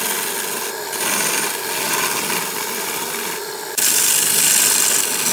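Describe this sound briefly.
A wood lathe starts up and spins a segmented wooden disc with a steady motor hum.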